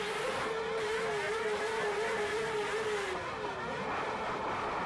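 Motorcycle engine held at high revs, a steady high note that wavers slightly, dips and comes back up about three seconds in.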